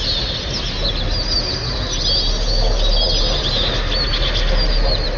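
Many small birds chirping and twittering in a dense, overlapping chorus, over a steady low rumble.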